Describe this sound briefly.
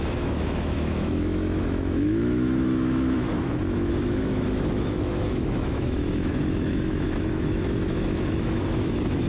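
Dirt bike engine running under way on a trail ride, steady for most of the stretch.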